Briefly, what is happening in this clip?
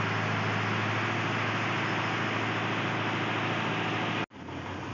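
Belarus MTZ-50 tractor's four-cylinder diesel engine running on its newly fitted injection pump.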